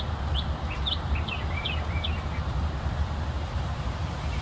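A songbird singing a quick run of about eight short, downward-slurred whistled notes, roughly three a second, in the first two and a half seconds, over a steady low rumble.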